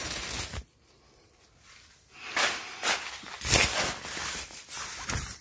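Tent fabric and mesh rustling as it is handled, in irregular bursts with a lull between about a half and two and a half seconds in.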